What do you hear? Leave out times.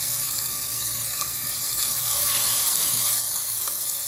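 Diced onions sizzling steadily and loudly in about half a cup of hot oil, freshly added to the pot to start frying.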